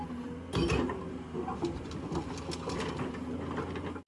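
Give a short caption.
JCB JS215 tracked excavator's diesel engine running steadily.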